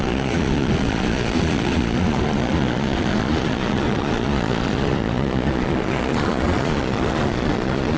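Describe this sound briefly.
Wind buffeting the microphone over waves washing against the breakwall rocks, a steady rumbling hiss.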